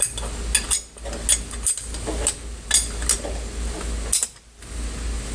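Irregular metallic clicks and clacks of small hardware being worked by hand, about two a second, with the sharpest click near the end, over a steady low hum.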